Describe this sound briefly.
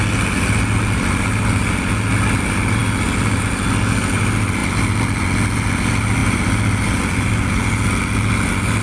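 Boat engine running steadily at speed, a loud low drone with an even pulse, over the rush of water and wind along the hull.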